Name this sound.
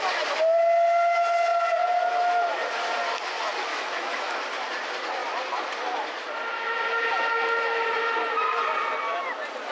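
steam whistle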